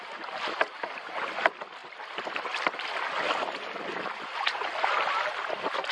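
Water sloshing and splashing around a kayak as it is paddled, with sharp splashes or knocks from the paddle strokes about once a second.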